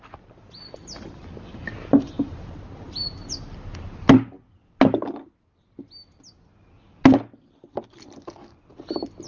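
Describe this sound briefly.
Restored antique hatchet splitting small softwood blocks into kindling.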